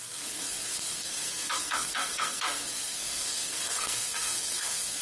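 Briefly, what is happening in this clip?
Boxed rice-and-vermicelli mix and chopped onion sizzling in butter in a skillet as it is stirred, a steady hiss while the rice browns.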